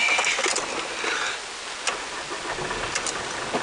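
A few sharp clicks and light rattles inside a stationary car, spaced irregularly over a faint background.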